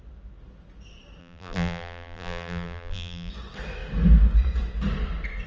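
A squash ball bouncing with knocks and thuds on the wooden court floor, the loudest about three and a half seconds in. Between them come a few short, high squeaks of court shoes on the floor.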